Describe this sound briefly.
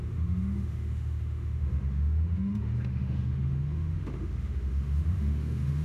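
Nissan Patrol GR diesel engine running under load, revving up and down again and again as the 4x4 wades through a river, heard from inside the cab.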